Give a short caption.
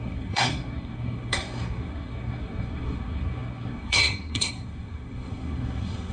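Metal utensil clinking against a glass baking dish while tomato sauce is spread over layers of fried eggplant. A handful of sharp, separate clinks.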